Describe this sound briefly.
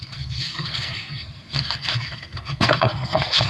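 Hands crushing and breaking a dry cast block of pure cement: irregular gritty crunching and crackling, with powder and small lumps pattering into the basin.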